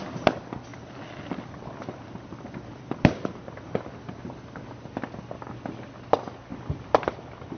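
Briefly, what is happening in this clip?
Fireworks going off: many sharp bangs and pops at irregular intervals, some loud and some fainter.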